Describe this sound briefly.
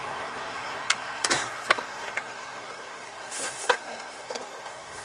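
Lower unit of a 1996 Mercury 115 hp two-stroke outboard being pulled down off the midsection, with scattered sharp clicks and knocks as the gearcase and its driveshaft slide free, over a steady background hiss.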